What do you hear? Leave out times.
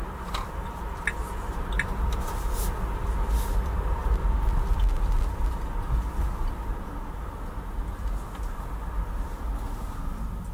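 Car driving through city streets.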